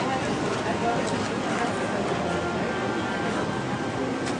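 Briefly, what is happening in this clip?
Steady hubbub of indistinct voices in an indoor arena, with no words standing out, and a few faint knocks.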